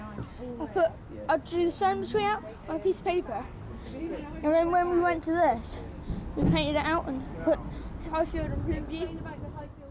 Efford Walk Two: Crazy Glue groupss mural - Crazy Glue groupss mural
Plymouth, UK